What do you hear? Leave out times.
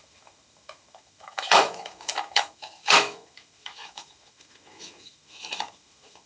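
Hard plastic parts of a gel blaster drum magazine clicking and knocking as they are handled and fitted together.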